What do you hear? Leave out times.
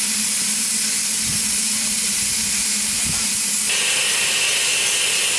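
BR Standard Class 9F 2-10-0 steam locomotive No. 92203 starting away.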